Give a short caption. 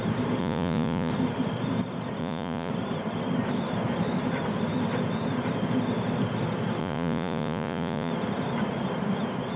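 Semi truck's engine and tyre noise heard inside the cab while cruising at highway speed: a steady, unbroken drone.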